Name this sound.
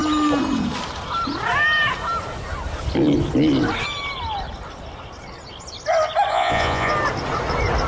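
animal calls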